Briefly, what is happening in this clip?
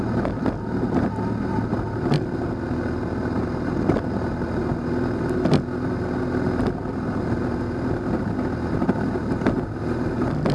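Motorcycle engine running at steady revs while riding a rough gravel track, with a few sharp knocks from bumps in the road.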